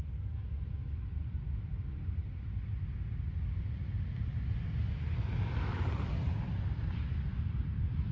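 Jet airliner's engines on the runway, a deep rumble with a hiss that swells to its loudest about six seconds in as the aircraft passes, then fades as it moves away.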